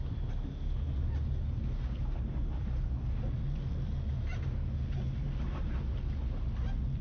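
Steady low rumble of the boat's engines mixed with wind on the microphone, with a few faint clicks in the second half.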